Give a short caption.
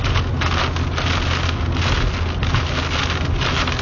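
Heavy rain pelting the car's roof and windshield in a dense, steady patter, heard from inside the cabin. Under it runs the low, steady drone of the car and its tyres on the flooded road.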